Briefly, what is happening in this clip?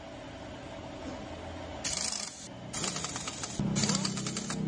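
Pneumatic impact wrench on a long extension running in flywheel housing bolts.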